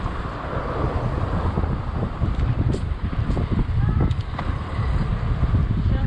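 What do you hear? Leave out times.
Wind rushing over the microphone of a camera on a moving bicycle, with city car traffic passing alongside.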